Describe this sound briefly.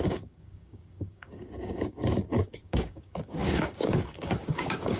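Cardboard box being opened by hand: cardboard rubbing and scraping as the taped seam is worked and the flaps are pulled open.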